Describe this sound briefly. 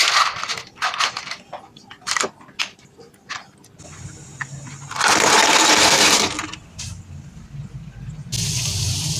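Kitchen cooking sounds: scattered clicks and short scrapes.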